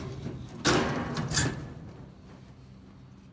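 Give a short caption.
Scattered clicks and knocks from hands working on a Coyote stainless steel gas grill.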